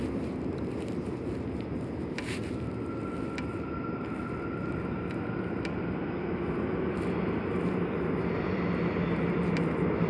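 Busan Metro Line 1 subway train approaching through the tunnel: a low steady rumble that grows slowly louder over the last few seconds, with a single thump just after the start.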